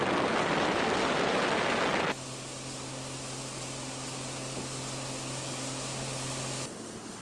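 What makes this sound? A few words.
motorboat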